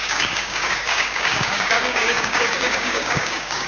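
Congregation applauding: a steady patter of clapping that eases off near the end, with faint voices under it.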